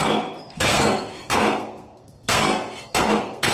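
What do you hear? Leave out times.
Two pistols firing in rapid, irregular succession at a steel dueling tree, dozens of shots with the steel plates clanging as they are hit and each shot echoing.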